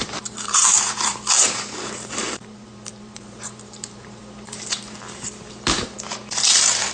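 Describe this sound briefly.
Close-miked bites and chewing of a tuna sub sandwich topped with red crunchy chips.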